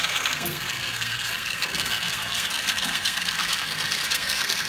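Coins rolling fast around the narrow bottom of a coin vortex funnel, making a steady, rapid rattling whir: the last tight spirals just before they drop through the centre hole.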